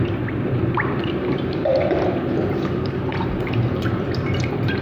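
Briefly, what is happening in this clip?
Cooking oil poured in a steady thin stream into a pan.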